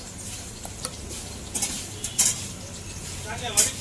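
A steel spoon clinks sharply a few times against steel containers as curd is ladled over a kachori, over a steady low background noise.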